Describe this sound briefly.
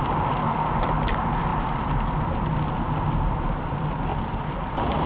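Steady road noise inside a moving car, picked up by a dashcam: tyres on wet tarmac over a low engine hum.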